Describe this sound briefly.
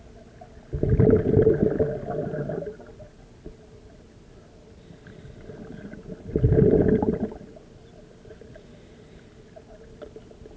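Exhaled breath bubbling out of a scuba regulator underwater.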